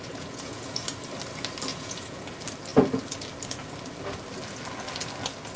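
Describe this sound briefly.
Egg-dipped kimbap slices frying in sesame oil in a frying pan: a sizzling, crackling hiss that grows louder as the pan fills.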